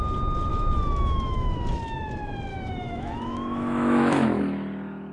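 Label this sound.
siren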